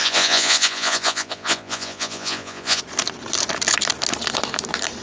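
Thin clear plastic wrapping crinkling as hands handle and unwrap a trading card in a hard plastic holder: a dense, irregular run of small crackles and clicks.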